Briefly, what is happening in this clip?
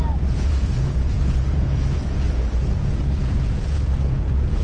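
Heavy wind buffeting the microphone over the steady rumble of a boat running across choppy water.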